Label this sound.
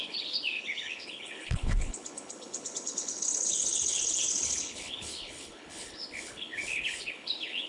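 birds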